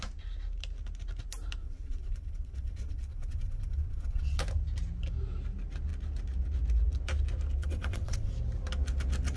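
A pen tip pressed and rubbed over the wrinkled foil wrapping of a smartphone battery to smooth it flat, giving scattered light clicks and crinkles that come thicker in the last few seconds. A low steady hum runs underneath.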